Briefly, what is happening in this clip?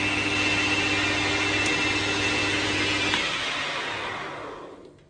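Small manual metal lathe running while turning an aluminium bar, a steady motor hum with a high gear whine.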